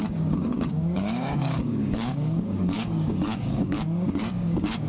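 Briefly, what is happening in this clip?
Modified car engines revved hard again and again, the pitch rising and falling, with rapid crackling and popping from the exhausts. Flames from the tailpipes show unburnt fuel igniting in the exhaust.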